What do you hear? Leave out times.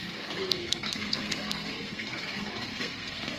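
Steady falling water, like rain.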